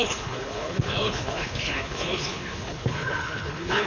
Berlin Gropiusstadt, sports area, youngsters playing soccer, Sunday afternoon, Equinox
(SD702, Audio Technica BP4025)